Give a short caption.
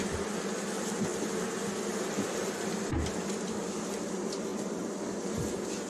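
A strong honeybee colony buzzing steadily over the open hive's frame tops. A few sharp knocks of handling the wooden hive come through.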